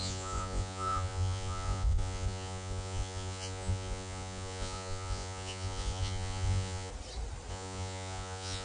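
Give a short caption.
Wild birds calling in the background: scattered short, high chips and a few brief calls, over a steady low rumble.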